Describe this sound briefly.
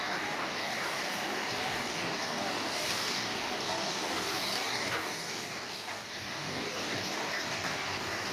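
Mine-train roller coaster running along its track through a rock tunnel.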